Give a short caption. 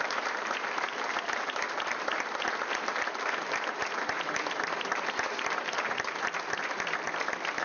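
A large audience applauding, many hands clapping steadily throughout.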